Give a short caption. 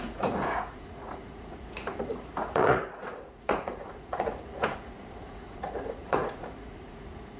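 Hand tools and a wiring harness being handled on a workbench: scattered clicks and knocks as wire cutters and a utility knife are picked up and set down, with rustling of the harness wires between.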